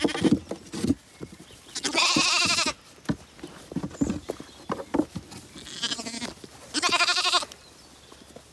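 Zwartbles lambs bleating: two long, loud bleats about one and a half and six and a half seconds in, with shorter, fainter bleats around them and light knocks in between.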